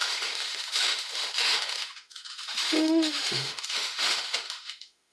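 A thin clear plastic bag crinkling as it is pulled open by hand and the fabric face mask inside is drawn out, with two louder crackles about a second and one and a half seconds in. A brief low vocal sound comes about three seconds in, and the rustling stops shortly before the end.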